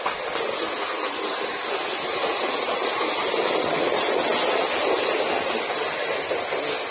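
O gauge model of an A4 Pacific steam locomotive running round a tight oval of track, its electric motor running and its wheels rumbling on the rails. The sound grows louder as the train passes close, peaking about three and a half to four and a half seconds in, then eases off.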